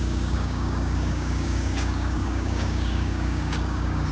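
Water pump running steadily under load, draining a pond at about 900 litres a minute: an even, unchanging drone with a hiss over it.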